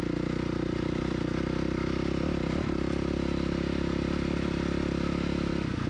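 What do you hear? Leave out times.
Dirt bike engine running steadily under way, its note dipping briefly a few times.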